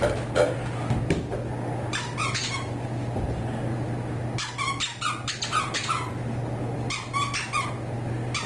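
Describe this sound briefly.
Squeaky monkey toy being chewed by a greyhound, giving quick runs of short high squeaks in several bouts with brief pauses between.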